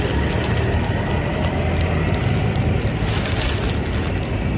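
Thin plastic bag crinkling and crackling in the hands as chicken is bitten out of it, loudest about three seconds in, over a steady low rumble of city street traffic.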